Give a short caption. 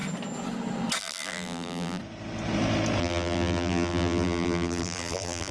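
Excavator-mounted hydraulic log splitters forcing logs apart, with wood cracking and splintering over the steady hum of the machines' engines.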